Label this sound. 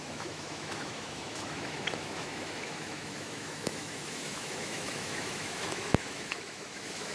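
water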